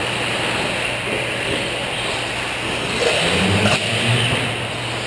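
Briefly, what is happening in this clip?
Several radio-controlled 4WD short course trucks racing on a dirt track: a steady mix of motor whine and tyre noise that swells and fades as the trucks pass.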